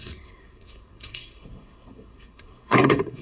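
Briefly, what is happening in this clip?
Scattered small clicks and taps of a screwdriver and screws as the lighting circuit board is unscrewed from a Lionel Superliner passenger car.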